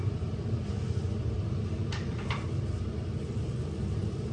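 Steady low hum of a kitchen cooker-hood extractor fan running, with two faint clinks about two seconds in, like a serving spoon knocking against a pot.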